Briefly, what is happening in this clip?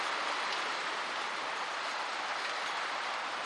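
Heavy hail pelting down.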